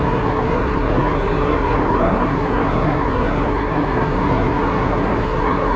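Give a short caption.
The 2017 Porsche Panamera Turbo's four-litre twin-turbo V8 running as the car drives along.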